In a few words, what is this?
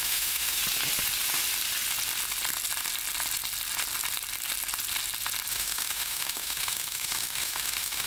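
frying food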